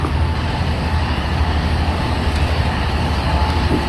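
Steady outdoor background rumble and hiss with no distinct events.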